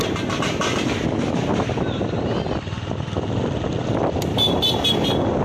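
Wind buffeting the microphone on a moving motorcycle, with engine and road noise underneath. A quick run of short, high-pitched toots comes near the end.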